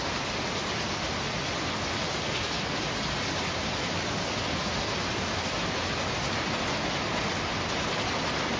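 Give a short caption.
Steady rain falling on a corrugated roof.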